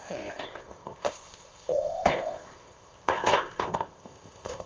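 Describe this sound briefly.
A spatula scraping under a pancake in a frying pan over a gas burner, with light sizzling.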